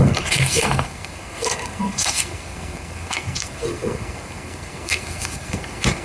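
A small hardback book handled by hand as it is closed and turned over: light paper rustles and crisp clicks of the pages and cover, scattered throughout, with the sharpest click near the end.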